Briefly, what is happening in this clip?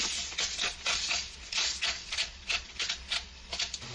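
Eggplant slices sizzling in a frying pan.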